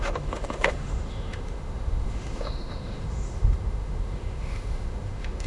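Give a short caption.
Outdoor ambience: a steady low wind rumble on the microphone, a few short bird chirps, and scattered light clicks from handling a petrol strimmer.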